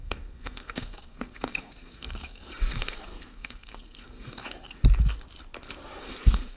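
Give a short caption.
Close-miked eating sounds: fingers pulling apart cooked chicken with soft wet crackles, and chewing and biting of chicken and rice.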